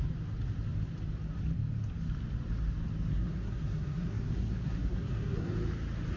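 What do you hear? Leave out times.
Street traffic in the rain: a motor vehicle's engine running close by with a steady low rumble, over the hiss of rain and a wet road.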